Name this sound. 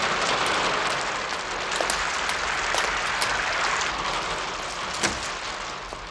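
rain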